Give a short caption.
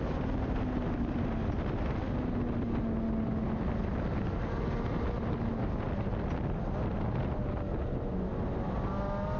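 Supercharged 2005 Lotus Elise's four-cylinder engine heard from inside the cabin at full throttle on track.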